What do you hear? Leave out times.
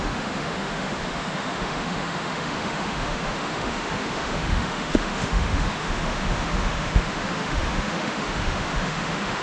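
Steady rushing noise of a nearby stream.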